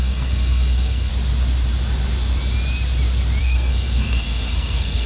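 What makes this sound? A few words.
bird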